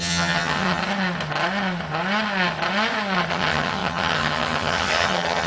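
Race car engine running hard on a hillclimb course, its note climbing and dropping about twice a second, settling to a steadier note near the end.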